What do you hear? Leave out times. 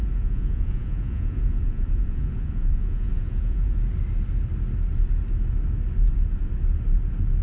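Steady low rumble of a car on the move, engine and road noise.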